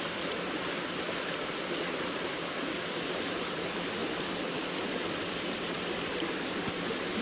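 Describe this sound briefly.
Fast-flowing creek water rushing below a dam, an even, unbroken rush, with a steady low hum underneath.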